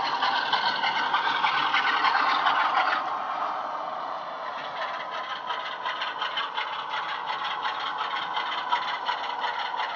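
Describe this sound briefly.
Bachmann OO-gauge Class 47 model's DCC sound decoder playing a recording of a real ETH-fitted Class 47 diesel engine through the model's standard speaker, running steadily as the locomotive moves slowly, with a fast, even clatter.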